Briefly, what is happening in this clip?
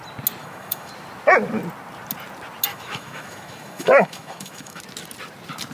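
Dogs at rough play.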